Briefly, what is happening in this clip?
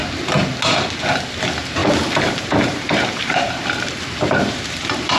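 Spatula stirring and scraping a dry mix of bacon, croutons and stuffing in a skillet.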